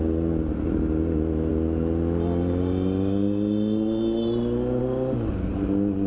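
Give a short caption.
Kawasaki Z900's inline-four engine pulling under throttle.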